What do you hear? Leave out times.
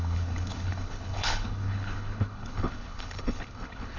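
Plastic wrap being torn and crinkled off a sealed trading-card box, and its packs handled, with a few sharp taps as packs are set down on the table.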